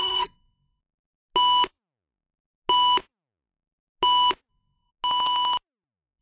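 Film-leader countdown beeps: four short, evenly spaced beeps, then a fifth beep about twice as long, each one a steady tone.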